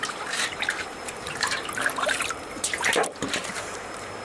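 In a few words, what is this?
water splashing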